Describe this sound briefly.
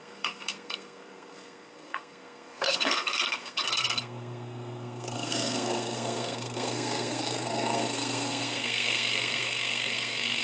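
A few knocks and a short clatter of handling.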